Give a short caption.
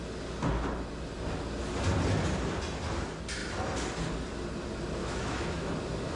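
Commercial dish room noise: a dish machine running steadily.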